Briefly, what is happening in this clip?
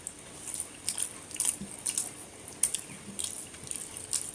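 Eating rice and fish curry by hand: fingers mixing and mashing the rice on a metal plate, along with chewing.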